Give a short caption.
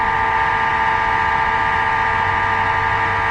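A steady, unchanging buzzing hum made of several high tones.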